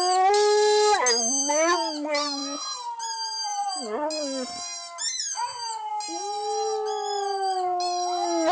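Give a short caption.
Husky howling: a series of long, wavering howls that rise and fall in pitch, with short breaks between them and at times two howling voices overlapping.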